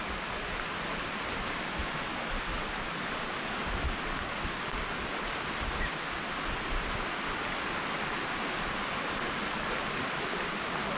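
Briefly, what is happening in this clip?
Steady rushing of Taughannock Creek running shallow over flat shale ledges.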